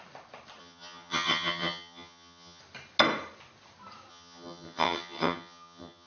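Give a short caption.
A large gull's beak pecking and knocking at a ceramic plate.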